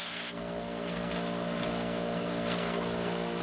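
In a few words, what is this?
spray gun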